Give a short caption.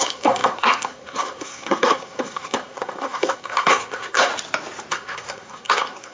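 A small cardboard parts box being opened by hand and plastic-wrapped parts taken out: scattered clicks and taps with stretches of crinkling rustle.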